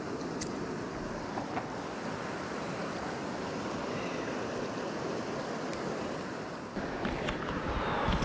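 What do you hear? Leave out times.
Steady rush of river water running over stones, with a few small clicks of hands working the hook out of a catfish.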